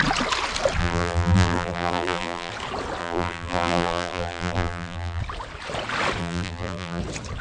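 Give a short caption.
Water sloshing and splashing against a kayak's hull, with wind gusting on the microphone.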